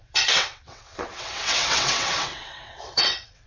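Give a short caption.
Clinks and knocks of hard objects being picked up and set down.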